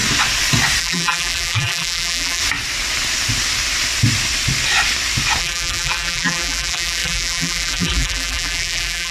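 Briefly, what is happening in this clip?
Pieces of veal heart with chopped herbs sizzling in a hot frying pan while being stirred. The utensil knocks and scrapes against the pan many times over a steady frying hiss.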